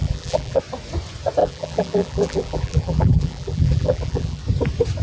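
Domestic chickens clucking softly in short, irregular low clucks while being shooed into their mud coop, with a dull thump about three seconds in.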